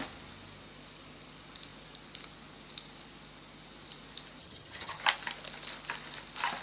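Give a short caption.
Plastic packaging crinkling and rustling as it is handled, with scattered small clicks.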